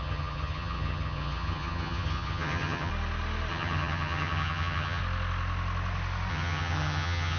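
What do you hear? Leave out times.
Farm tractor engine running under load as it drags a fallen tree by chain, its pitch rising, holding and falling several times.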